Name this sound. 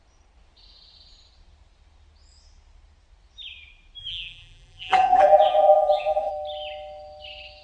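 doorbell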